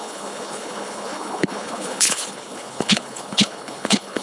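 Steady faint hiss of a voice-over microphone between sentences, broken by a handful of short, sharp clicks, several in quick succession near the end.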